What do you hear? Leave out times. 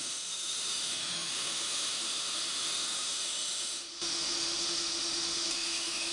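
Belt grinder running while knife handle scales are ground against the abrasive belt: a steady motor hum under the hiss of the belt on the material. The tone changes abruptly several times as different shots are cut together.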